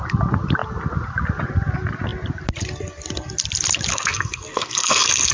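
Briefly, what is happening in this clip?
Small lake waves lapping and gurgling against a phone at the water surface, with a couple of sharp clicks.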